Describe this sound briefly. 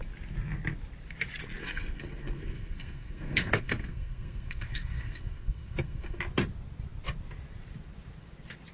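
Metal fishing tackle, a wire leader with its snaps and swivels, clinking and jingling as it is handled, with scattered sharp clicks and knocks on the boat's deck over a low steady rumble.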